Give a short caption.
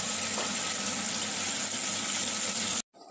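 Shrimp fritters sizzling in hot oil in a frying pan.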